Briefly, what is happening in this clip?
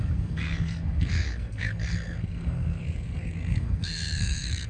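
Silver gulls calling.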